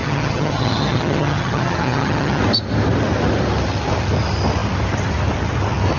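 Steady road traffic noise: engines and tyres of passing cars and light goods trucks, with a brief dip in level about three seconds in.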